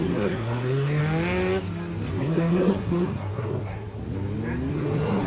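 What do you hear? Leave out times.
A pack of Brisca F2 stock cars racing, several engines revving up and falling back over and over as they accelerate down the straights and lift for the bends, over a steady low engine drone.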